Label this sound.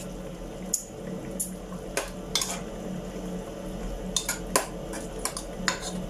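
spoon on pot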